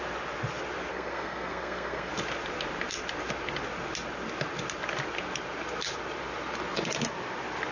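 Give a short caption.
Cat biting and tugging at a plastic cat-food bag.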